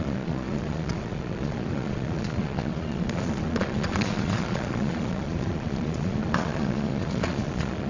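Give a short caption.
Steady low hum of a gymnasium with faint, indistinct voices, and light shuffling and a few sharp clicks and thuds from two wrestlers grappling on a mat.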